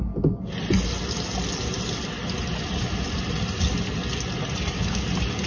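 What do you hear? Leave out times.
Kitchen faucet running into a stainless steel sink while hands are washed under the stream.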